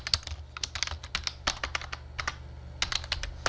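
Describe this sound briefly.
Typing on a computer keyboard.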